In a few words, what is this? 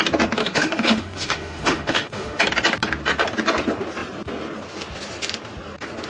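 plastic bricks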